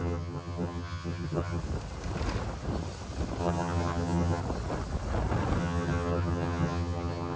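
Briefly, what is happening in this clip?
A 12-wheel dump truck tipping its loaded bed: the engine runs under load while gravel pours out of the tailgate onto the pile with an irregular rattling rush. Wind rumbles on the microphone.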